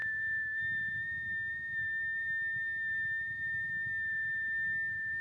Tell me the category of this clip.
Sound effects > Human sounds and actions